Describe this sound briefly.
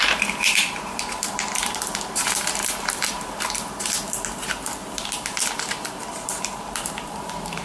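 Foil packet of modelling dough crinkling as soft white dough is pinched out of it and pressed into a thin plastic mould, in irregular crackles and small taps. A faint steady hum runs underneath.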